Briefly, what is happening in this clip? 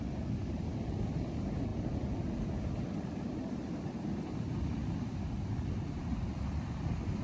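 Ocean surf breaking and washing up a sandy beach: a continuous deep rush that swells and eases as each wave comes in.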